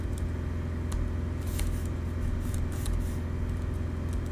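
Computer keyboard keys clicking in scattered strokes and a few short runs, over a steady low hum.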